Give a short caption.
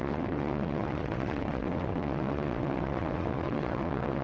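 Boeing 727-200's three rear-mounted Pratt & Whitney JT8D turbofans spooling up to takeoff power.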